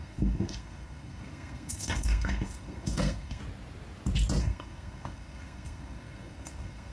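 Mostly near silence, with a few faint clicks and taps about two, three and four and a half seconds in, from a diamond-painting drill pen being handled over the canvas.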